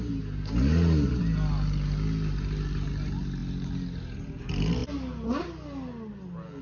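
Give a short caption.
Porsche 911 GT model's flat-six engine revving as the car pulls away at low speed.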